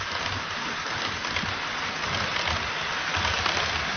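HO-scale model E5 series shinkansen rolling along KATO Unitrack on an elevated viaduct: a steady rolling hiss with low rumbling, growing slightly louder near the end as the train approaches.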